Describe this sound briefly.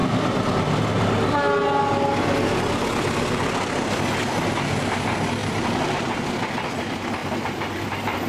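Diesel-electric locomotives and a passenger train passing close by: the engines run, and the wheels clack over rail joints.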